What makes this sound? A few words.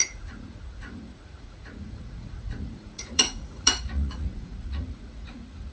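spoon on cup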